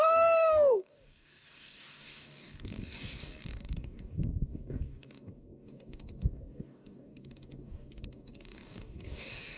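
A loud, drawn-out whoop that falls in pitch at its end, then a spinning reel cranked against a hooked striped bass: the reel's gears whirring and clicking unevenly, with scattered low knocks.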